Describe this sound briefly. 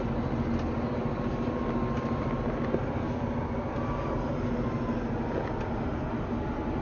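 Heavy-duty tow truck's diesel engine running, heard from inside the cab: a steady low drone with a faint whine that wavers a little in pitch.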